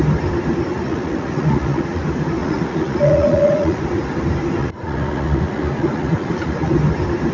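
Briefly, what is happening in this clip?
Jet airliner cabin noise: a steady engine and air drone with a low hum, heard from a window seat in flight and on descent.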